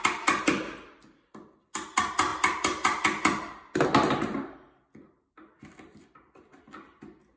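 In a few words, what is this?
hammer and chisel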